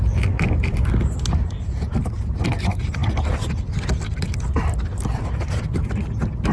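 A knife cutting into a whole sea bass behind the gills, crunching through scales and bone with irregular clicks.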